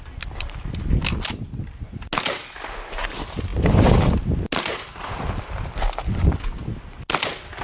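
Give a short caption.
Semi-automatic pistol firing a long string of shots at steel targets.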